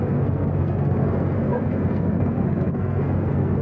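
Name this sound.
mechanical drone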